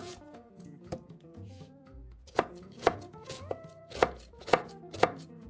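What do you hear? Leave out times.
Chef's knife cutting an onion on a wooden cutting board: two separate cuts.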